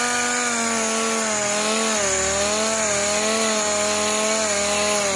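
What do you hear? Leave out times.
Palm orbital sander running against a car's painted body panel, its motor whine dipping and rising as it is pressed and moved, over a steady rubbing hiss of the pad on the paint. It is scuffing the paint dull as prep before custom graphics are painted on.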